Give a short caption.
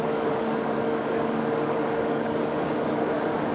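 Dennis Trident double-decker bus on the move, heard from inside the lower deck.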